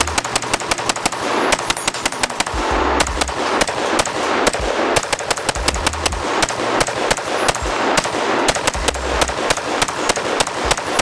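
5.56 AR-15 pistol firing a long, rapid string of evenly spaced semi-automatic shots from a 100-round drum magazine, a mag dump with no pause in the firing.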